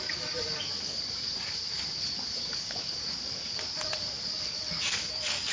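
Steady high-pitched drone of insects, with a few short rustles of dry leaves about five seconds in.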